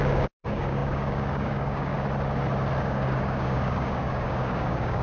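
Airbus H125 helicopter running with a steady hum for about half a second, then cut off abruptly; after the break a steady rushing noise continues, with a fainter hum that fades away.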